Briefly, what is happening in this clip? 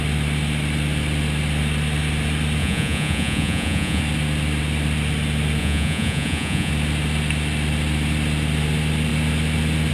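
Piper single-engine light aircraft's piston engine and propeller droning steadily in flight, heard from inside the cabin.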